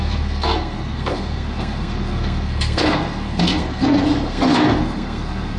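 Front casing of a tankless gas water heater being fitted back over the unit: a handful of short clacks and knocks as the panel is slid on and pressed into place, the loudest and closest together about two and a half to four and a half seconds in.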